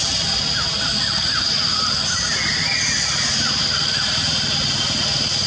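A motor engine running nearby, a low steady rumble that grows louder toward the end, under a steady high insect drone and scattered short chirps.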